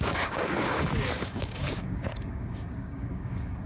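Rough rubbing and rustling from a handheld phone being moved about for roughly two seconds, then the low, steady hum of the vehicle's engine running.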